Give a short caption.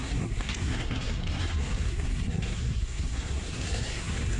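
Mountain bike ridden fast down a packed-dirt trail: wind rushing over the camera microphone and tyres rumbling on the dirt, with frequent knocks from bumps.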